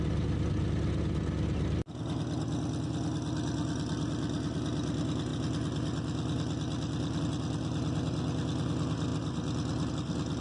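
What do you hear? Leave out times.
1978 Chevrolet farm truck's engine idling steadily while warming up after a cold start, heard close to its exhaust.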